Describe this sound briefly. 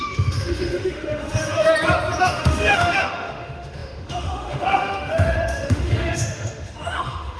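Basketball bouncing on a sports-hall floor during play, echoing in the large hall, with players' voices calling out throughout.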